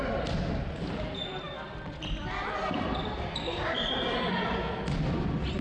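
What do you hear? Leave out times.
Family badminton play in a gym hall: repeated sharp hits of the short rackets on the shuttle and footsteps on the wooden floor, with a few brief high shoe squeaks. People's voices carry through the hall in between.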